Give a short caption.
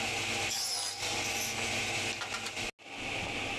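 Small electric table saw running with a steady hum, its blade cutting through short wooden blocks one after another.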